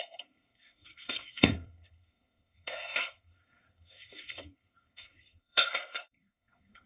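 A steel spatula scraping and clinking against a coated frying pan and a steel plate as steamed banana-leaf fish parcels are lifted out and set down. The scrapes and knocks are intermittent with short pauses, with a louder knock about one and a half seconds in and another clatter about five and a half seconds in.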